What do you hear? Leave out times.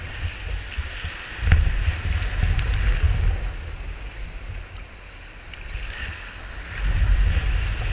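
Wind buffeting the microphone in gusts over the hiss and splash of breaking surf and foam washing around a sea kayak's hull.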